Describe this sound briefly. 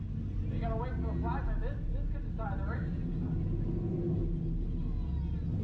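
2013 Ford Mustang GT's 5.0-litre V8 heard from inside the cabin.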